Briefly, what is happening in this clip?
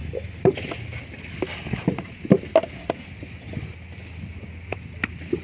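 Wet clay being worked by hand into a brick mould: irregular slaps and knocks of mud.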